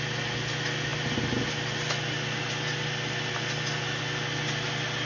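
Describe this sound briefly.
A steady low hum over a faint hiss.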